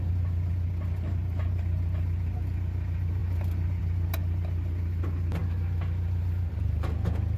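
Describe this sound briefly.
Swaraj 855 tractor's diesel engine running steadily at low speed, a deep even drone with a few light rattles and clicks.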